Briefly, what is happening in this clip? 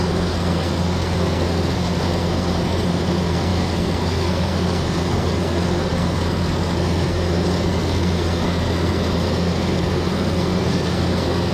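Kubota rice combine harvester heard close from the operator's seat, its engine and cutting header running steadily as it harvests rice: a loud, even drone with a deep hum that does not change.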